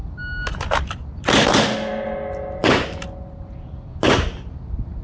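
A semi-automatic pistol drawn from a concealed waistband holster and fired: light clicks of the draw, then a quick pair of shots, followed by two more single shots about a second and more apart, with a brief ringing after the first pair. Fainter knocks near the end as the pistol goes back into the holster.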